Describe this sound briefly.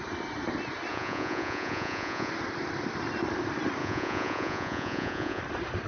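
Wind blowing across the microphone: a steady rushing noise with dense low rumbling buffets.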